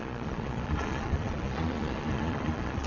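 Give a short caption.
Scrap-steel wire straightening machine running: its electric motor and gearbox drive the straightening rollers while a length of scrap steel wire rattles and scrapes through the guides.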